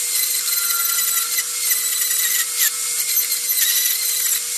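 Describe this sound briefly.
Handheld rotary tool running at high speed.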